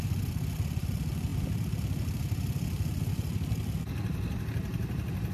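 Off-road buggy engine running steadily with a dense, even low rumble, heard from the seat inside the roll cage.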